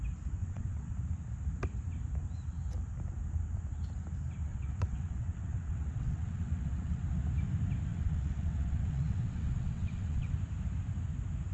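Steady high-pitched insect drone, with a low rumble underneath and a few faint scattered clicks.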